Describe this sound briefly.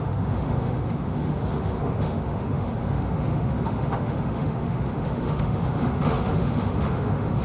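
InterCity 125 (Class 43 HST) train running at speed, heard from inside a passenger coach: a steady low rumble of wheels on rail and running noise.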